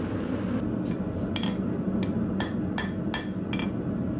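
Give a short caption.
Hand hammer forging red-hot steel on an anvil.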